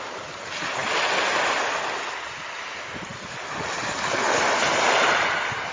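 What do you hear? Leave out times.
Ocean surf.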